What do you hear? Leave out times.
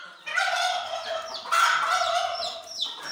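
Chickens clucking in a steady run of short repeated calls.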